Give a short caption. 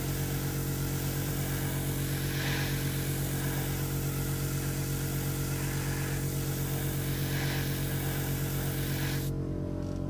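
Airbrush spraying.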